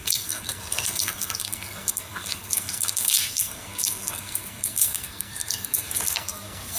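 Cooked crayfish shells being cracked and peeled apart by fingers: a run of short, sharp crackling snaps, mixed with close-up chewing. A dull thump comes near the end.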